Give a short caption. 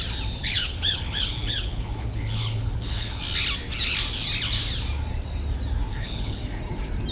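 Small birds chirping and calling over one another, many quick rising and falling chirps throughout, over a steady low rumble.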